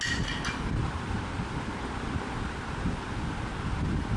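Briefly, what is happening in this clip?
Unsteady low rumble of moving air buffeting the microphone.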